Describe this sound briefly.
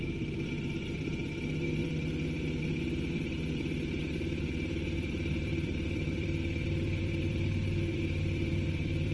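Honda Gorilla's small single-cylinder four-stroke engine idling while its carburetor's adjusting screw is turned with a screwdriver.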